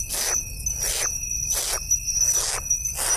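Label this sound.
owl chick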